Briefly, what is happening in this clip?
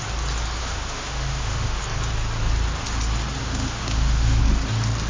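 Steady rain falling, an even patter of raindrops.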